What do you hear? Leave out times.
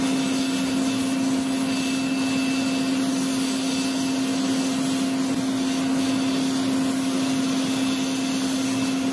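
Electric air blower of a homemade gas forge running steadily: a constant motor hum over rushing air.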